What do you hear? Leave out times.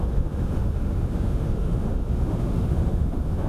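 Kawasaki ZRX1100 inline-four engine pulling hard at highway speed.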